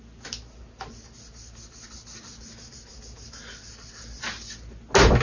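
A hand rubbing a sticker down onto a board in quick, faint, repeated strokes, followed by one sharp knock near the end.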